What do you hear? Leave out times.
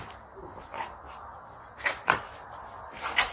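Boxing sparring: about ten short, sharp thuds and scuffs at irregular intervals, from gloved punches landing and sneakers shuffling on concrete.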